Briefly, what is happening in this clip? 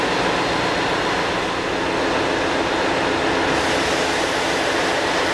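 Steady machinery noise in a ship's engine room, with several constant hums.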